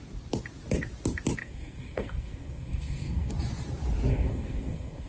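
Stylus tip tapping on a tablet's glass screen while typing on its on-screen keyboard: a quick run of light, sharp taps, five in the first second and a half, then two more spaced out, followed by a faint rustle.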